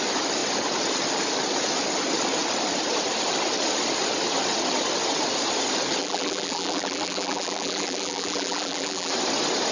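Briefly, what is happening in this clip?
Shallow, rocky stream flowing steadily: a constant, even rush of water.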